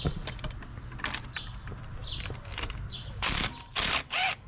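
Light ratchet clicks while a bolt in a Subaru WRX engine bay is worked loose, then a cordless ratchet running in two short loud bursts and a weaker third that winds down with a falling whir, about three and a half seconds in.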